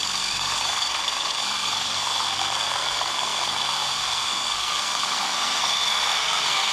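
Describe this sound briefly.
DeWalt 20-volt cordless drill boring an anchor hole into a concrete floor slab through a wooden guide block.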